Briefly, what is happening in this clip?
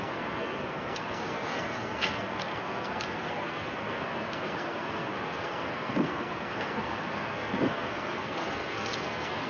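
Steady rush of river current and wind around a drifting kayak, with a few faint clicks.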